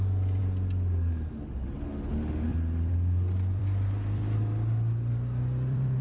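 Minivan engine heard from inside the cabin as it pulls through the gears on a first drive with a swapped-in manual transmission. The engine note dips at a gear change about a second in, then climbs slowly as the van accelerates, and drops again at the next shift near the end.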